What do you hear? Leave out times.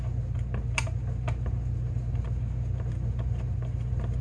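Small clicks and knocks of hand tools and plastic parts being handled while fitting a snowmobile oil tank, over a steady low hum.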